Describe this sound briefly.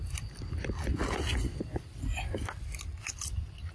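Macaques eating cucumber, with crunching bites and chewing clicks throughout.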